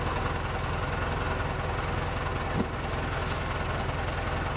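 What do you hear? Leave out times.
Tractor engine running steadily, heard up close from the machine's seat.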